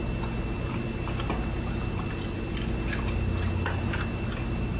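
German shepherd puppy crunching crushed ice: faint, scattered crunches and clicks, the sharpest about a second and a half, three seconds and four seconds in. A steady low hum and a thin, steady high tone run underneath.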